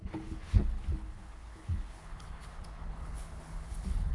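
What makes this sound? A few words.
knocks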